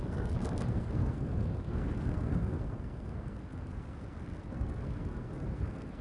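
Wind buffeting the microphone: a gusty low rumble, easing a little about halfway through.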